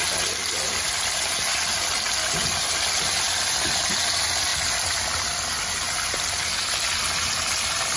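Oil sizzling steadily around two whole red snappers frying in a steel pan, with a low steady rumble underneath.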